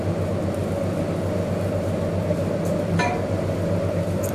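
A steady low rumbling hum from the gas stove flaming under a clay handi, with a metal ladle clinking lightly against the pot about three seconds in and again near the end.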